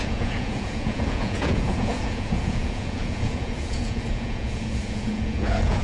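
Indian Railways express train running, heard from inside a passenger coach: a steady rumble of wheels on rails with a steady hum, and two knocks, the louder one about five and a half seconds in.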